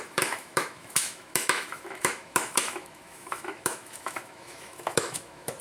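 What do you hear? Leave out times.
Popcorn popping in a West Bend Stir Crazy electric popper.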